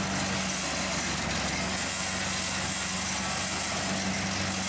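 Tracked rice combine harvester's engine running steadily at a constant speed as the machine is driven slowly down the ramps off the barge.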